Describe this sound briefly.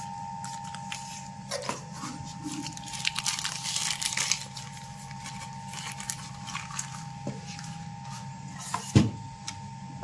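Thin plastic packaging bag crinkling and rustling as it is handled, folded and opened, with scattered small clicks.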